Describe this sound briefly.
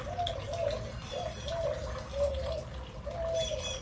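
Garden fountain water trickling and splashing softly.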